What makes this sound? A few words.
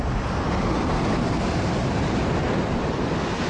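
ocean waves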